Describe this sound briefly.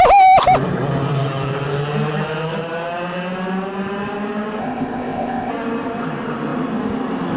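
Racing kart engines running around a street circuit, their engine notes slowly rising and falling as the karts lap.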